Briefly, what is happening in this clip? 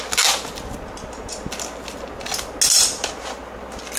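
Clear packing tape pulled off its roll in about a dozen short, loud, rasping rips as strips are wrapped onto a cardboard box.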